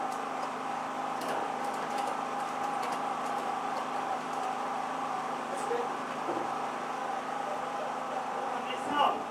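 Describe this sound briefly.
Race car engine idling steadily.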